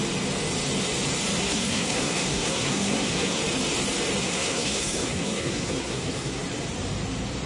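Steady, loud rush of aircraft engine noise on an airport apron, with a low engine rumble growing slightly near the end as an apron bus passes close.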